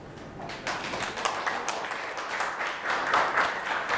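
Audience applauding, faint at first and swelling about a second in.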